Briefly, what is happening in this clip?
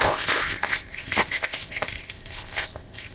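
Origami paper rustling and crinkling as hands fold and press down its creases: a faint, continuous run of small crackles and taps.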